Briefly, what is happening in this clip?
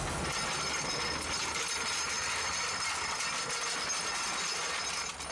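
A steel trolley floor jack is pushed across rough asphalt.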